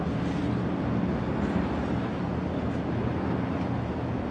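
Boeing 929 Jetfoil's onboard machinery running steadily during a fire pump test: a constant low hum under a broad, even rushing noise.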